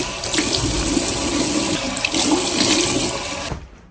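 Water running from a bathroom tap in a thin stream into a ceramic washbasin, splashing onto the metal drain grate; it stops abruptly near the end.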